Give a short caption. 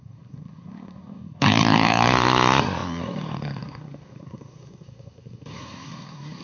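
Off-road dirt bike engines revving hard on steep descents and climbs, in loud bursts with quieter stretches between.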